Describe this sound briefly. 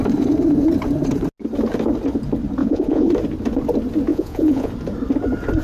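Many pigeons cooing together in a continuous low, rippling chorus.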